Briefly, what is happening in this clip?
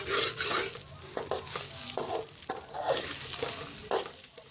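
Metal spatula scraping and clacking against a steel wok in quick repeated strokes as fried rice with diced vegetables is stir-fried, over a steady sizzle of frying.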